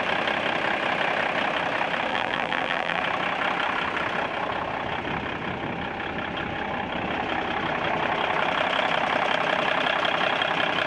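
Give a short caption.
The diesel engine of a 1997 Volvo semi truck idling steadily, heard close up from the engine bay.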